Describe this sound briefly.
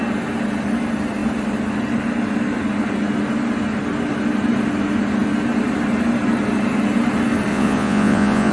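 KAESER SK27T rotary screw air compressor running steadily.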